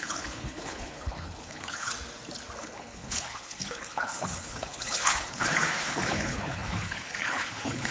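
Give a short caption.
Paddled tourist boat moving through water inside a limestone cave: irregular paddle splashes and drips, with scattered small clicks and knocks.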